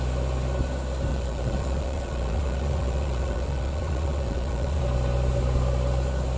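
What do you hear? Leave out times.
Diesel engine of a JCB 3DX backhoe loader running at a steady speed, a loud, even low hum.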